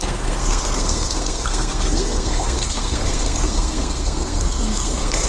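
Water trickling and splashing steadily in a koi tank.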